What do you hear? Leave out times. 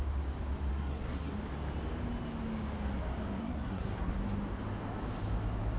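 Steady low rumble of nearby road traffic, with vehicle engines running and a few short faint hisses.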